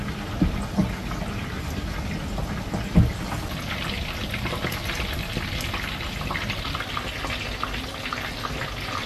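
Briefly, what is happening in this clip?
Boiled garden eggs being peeled by hand in a dish of cold water: small, scattered splashes and drips of water over a steady low hum.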